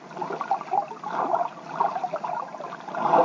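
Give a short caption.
Muffled underwater sound picked up by a camera sitting in lake water.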